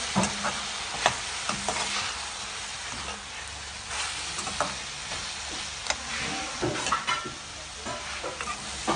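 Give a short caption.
Chopped brinjal, green chillies and tomato sizzling in oil in a kadai as a metal spatula stirs them, scraping and clicking against the pan at irregular intervals.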